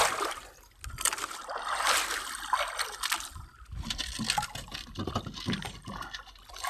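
Water sloshing and trickling against a small fishing boat's hull, faint and irregular, with a few small knocks.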